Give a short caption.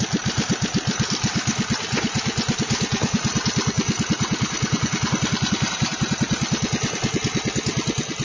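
3 hp Briggs & Stratton single-cylinder engine on a Lil Indian mini bike, running steadily through a straight pipe. In the last moment it is covered by a loud hiss.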